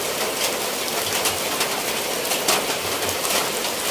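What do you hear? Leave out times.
Heavy rain falling steadily on clay roof tiles and leaves, with water pouring off the eaves and many sharp drops ticking through the steady hiss.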